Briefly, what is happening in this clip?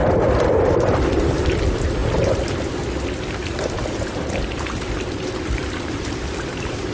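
Steady rain falling, with rolling thunder.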